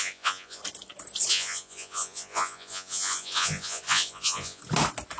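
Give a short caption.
Mastiff puppy eating dry kibble from a stainless steel bowl: irregular crunching and small clicks of kibble against the metal.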